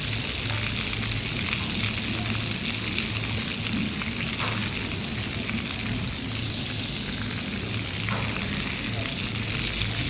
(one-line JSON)
{"title": "Stadtkern, Essen, Deutschland - essen, kennedy square, fountain", "date": "2014-04-04 13:40:00", "description": "On a big plain city square. The sound of a circular water fountain in the mild spring wind.\nAuf einem großen, flachen Stadtplatz. Der Klang von vier Wasserfontänen an einem runden Brunnen.\nProjekt - Stadtklang//: Hörorte - topographic field recordings and social ambiences", "latitude": "51.46", "longitude": "7.01", "altitude": "86", "timezone": "Europe/Berlin"}